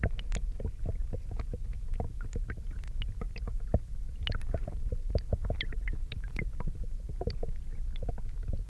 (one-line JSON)
{"title": "Vyžuonos, Lithuania, on ice and under", "date": "2019-03-03 16:10:00", "description": "little, half frozen dtreamlet covered with tiny ice. the first half of the recording is made with two omni mics and the second half is made with two contact mics on ice and hydrophone in the streamlet", "latitude": "55.57", "longitude": "25.50", "altitude": "94", "timezone": "Europe/Vilnius"}